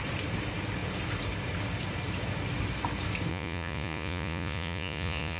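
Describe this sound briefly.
Water running steadily while a dog is being bathed.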